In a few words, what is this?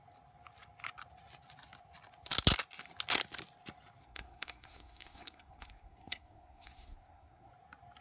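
plastic wrapper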